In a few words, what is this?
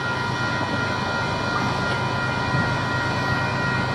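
train horn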